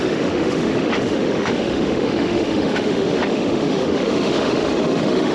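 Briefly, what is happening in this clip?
Steady roar of ocean surf and wind at the water's edge, with a few faint ticks late on.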